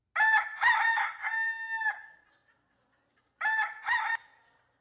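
A rooster's cock-a-doodle-doo crow from a lifelike prop rooster, loud and clean, followed by a second shorter crow about three and a half seconds in.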